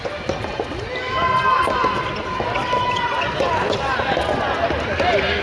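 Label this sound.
players' shouts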